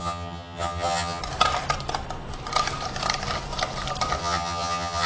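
A wire whisk beating hung curd into an oil-based marinade in a stainless steel bowl: rapid clicking and scraping strokes of the wires against the steel, starting about a second in, with a faint metallic ring.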